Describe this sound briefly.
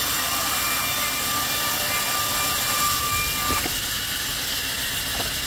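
Sawmill saw cutting through wood.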